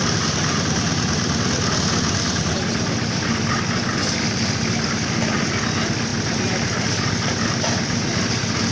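An engine running steadily at a constant speed, with a single sharp knock about seven and a half seconds in.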